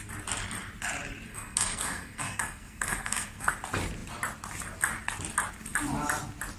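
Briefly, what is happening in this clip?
Table tennis rallies: the ball clicking sharply off the bats and bouncing on the table in quick runs of strokes, with a brief lull between points.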